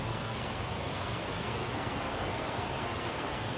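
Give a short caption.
Water pouring over a dam spillway.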